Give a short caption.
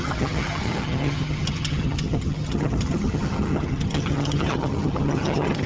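A mountain bike riding a trail: heavy wind noise on the microphone over a steady low rumble, with frequent sharp clicks and rattles from the bike.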